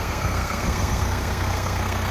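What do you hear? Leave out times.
Farm tractor's diesel engine idling steadily.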